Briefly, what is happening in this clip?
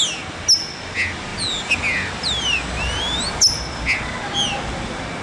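Songbirds calling in quick succession: many short downslurred whistled chirps and a few longer rising and falling glides, over a steady low rumble, with a few sharp clicks.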